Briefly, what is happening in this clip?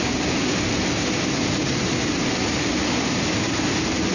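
Palm oil mill machinery running, with a large rotary drum close by: a loud, steady industrial din with a low, even hum underneath.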